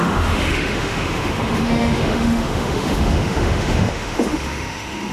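Cars driving past close by over a rough road and railway level crossing, a rumble of engines and tyres that slowly fades, with one short thump near the end.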